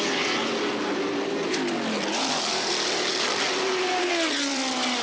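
Historic sports-racing cars' engines running at speed on the circuit, several engine notes heard at once. About two-thirds of the way in, one car's engine note falls steadily in pitch.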